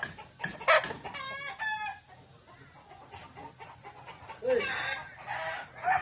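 Rooster crowing with chickens clucking: a crow trails off at the start, short calls come about half a second in, and another long crow begins near the end.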